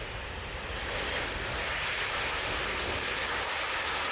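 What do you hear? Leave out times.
Boeing 747 jet engines during landing.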